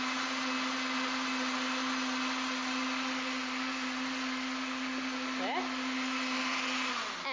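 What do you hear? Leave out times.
Countertop electric blender running steadily, puréeing strawberries into a drink mixture.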